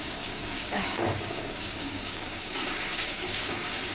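Onion, garlic, tomato and green-chilli curry masala sizzling in a steel karahi while a steel spatula stirs and scrapes it. A sharp knock of the spatula against the pan comes about a second in, with lighter knocks later.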